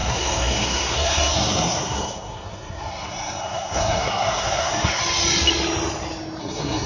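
Align T-Rex 500 electric RC helicopter in flight: rotor noise under a high, steady motor-and-gear whine. It swells louder twice as the helicopter passes by.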